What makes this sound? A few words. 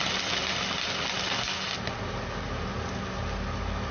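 frying food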